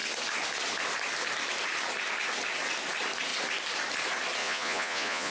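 An audience applauding, many hands clapping steadily at once.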